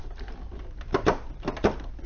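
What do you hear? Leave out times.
Power-supply cable connectors being unplugged inside a desktop computer tower: irregular plastic clicks and rattles against the sheet-metal case.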